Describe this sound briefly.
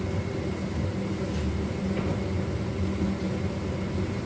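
Kitchen range hood extractor fan running with a steady low hum over the lit gas hob.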